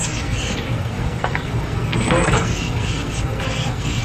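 Birds chirping faintly in short calls, twice, over a quiet steady outdoor background.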